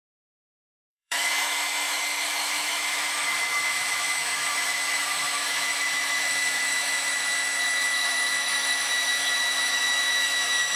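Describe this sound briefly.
Milwaukee HD18 BS 18-volt cordless bandsaw cutting through 1½-inch schedule 80 steel pipe: a steady motor and blade whine with the rasp of the blade in the thick-walled steel.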